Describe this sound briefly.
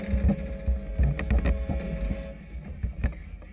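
Wind and choppy harbour water around a moored floating vessel, a steady low rumble broken by irregular low thumps.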